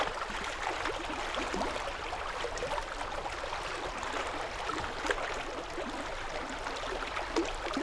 (Bothnian) Sea sounds on rocks.
5 May 2011, ~10:00